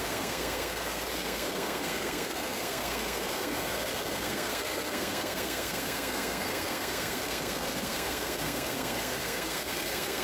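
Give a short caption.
Steady splashing and trickling of water from a turning wooden water-scooping wheel, its buckets spilling water as they come over the top.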